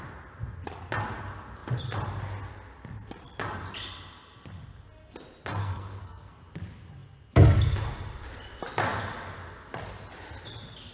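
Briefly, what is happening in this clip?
Squash rally.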